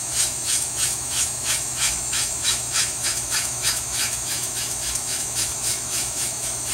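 RazoRock Teck II safety razor with a Nacet blade cutting through lathered neck stubble in quick short strokes, about three a second, faint throughout. It is a mild razor with little blade feel that still takes the stubble down.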